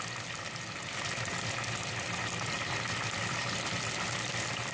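Chicken wings deep-frying in a pot of hot oil: a steady sizzle with fine crackling, over a low steady hum.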